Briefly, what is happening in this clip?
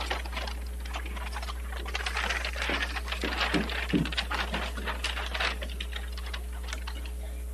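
Paper building plans rustling and crackling as they are unrolled and handled, many short crackles, over a steady low electrical hum.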